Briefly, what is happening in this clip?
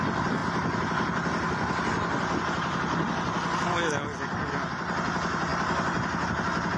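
A boat's engine running steadily at cruising speed, a constant loud hum with no change in pitch.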